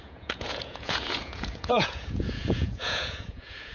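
Footsteps on gritty concrete as a man walks, out of breath after a hundred weighted burpees. About two seconds in he lets out one falling "oh" groan, followed by heavy breaths.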